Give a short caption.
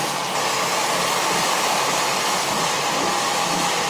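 Handheld gas torch burning with a steady hiss while it reheats a soldered copper pipe joint to reflow solder over pinholes.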